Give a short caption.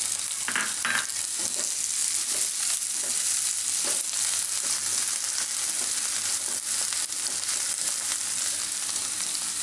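Chopped onions and green chillies sizzling in hot oil in a nonstick kadhai, stirred with a spatula, with a few short knocks of the spatula against the pan.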